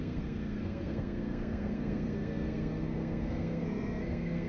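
Sport motorcycle engine running steadily at highway cruising speed in fourth gear, with heavy wind noise on the microphone.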